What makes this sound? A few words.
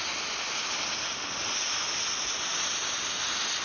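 fuse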